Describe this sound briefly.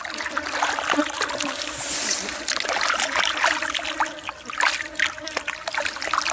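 Wet mud and shallow water sloshing and trickling as a plastic slotted basket is scooped through the muck of a drained rice field and water drains out through its slots.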